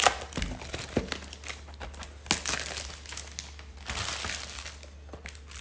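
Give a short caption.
Plastic shrink-wrap being torn and crumpled off a trading card box by hand: irregular crinkles and sharp snaps.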